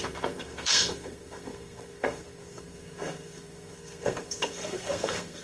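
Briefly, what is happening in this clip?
Metal clicks, clinks and knocks of a bolt and bracket being handled and worked loose on a Snapper rear-engine riding mower's drive assembly.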